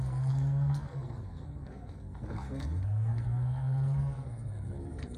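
A low motor hum that fades out about a second in, swells back up about three seconds in, and fades again near the end.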